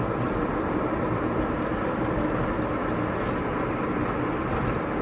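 Car driving, with a steady hum of engine and road noise.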